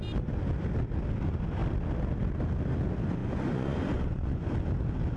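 Steady wind noise on the microphone of a motorcycle moving at highway speed, with the bike's engine and tyre noise underneath.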